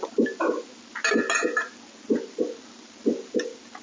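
Recorded heartbeat played back faintly over speakers: a steady lub-dub double thump about once a second. A short burst of sharp clicks and rustle, the loudest moment, comes about a second in.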